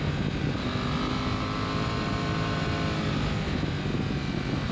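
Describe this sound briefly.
2021 KTM 890 Adventure's parallel-twin engine under way.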